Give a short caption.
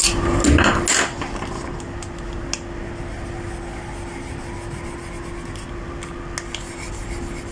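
Wooden coloured pencils clicking and clattering against each other as they are handled.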